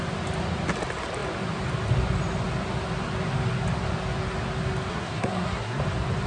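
Steady low rumbling background noise with a faint steady hum, and one sharp knock near the end.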